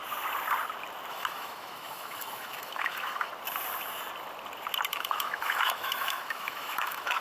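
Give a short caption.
Water sloshing and gurgling around a plastic sit-on-top kayak, with irregular scrapes and knocks of fishing gear against the hull.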